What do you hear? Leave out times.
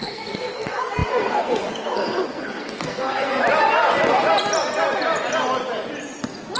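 Basketball bouncing on a gym floor during play, among the voices of players and coaches calling out, in a large sports hall.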